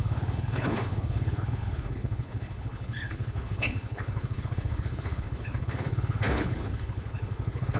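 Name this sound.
motorcycle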